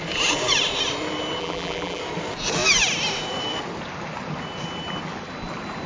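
Small electric motor and geared drivetrain of an Axial SCX10 III radio-controlled rock crawler whining as it climbs over rocks. The pitch sweeps up and down twice as the throttle is worked, with a steady high whine between.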